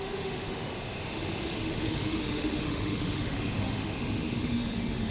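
A vehicle's motor whine falling steadily in pitch over a low rumble that grows louder, as of an electric vehicle slowing down as it comes closer.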